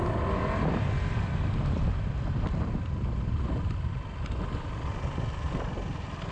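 Motor scooter engine running as the rider slows, its pitch dropping sharply about half a second in, then a low-speed rumble with wind on the microphone.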